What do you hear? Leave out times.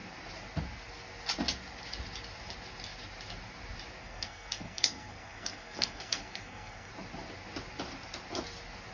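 Small squares of origami paper being folded and creased by hand: faint, irregular crinkles and taps.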